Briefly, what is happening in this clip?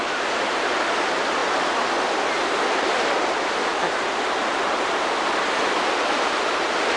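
Ocean surf breaking and washing in the shallows: a steady rushing noise.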